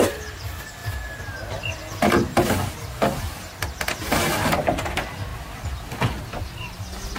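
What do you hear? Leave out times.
Mostly quiet.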